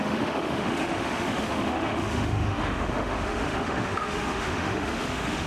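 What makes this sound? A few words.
diesel locomotive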